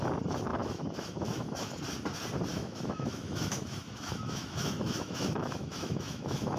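Passenger train running along the track, heard from an open coach doorway: a steady rumble and rattle of wheels on rails.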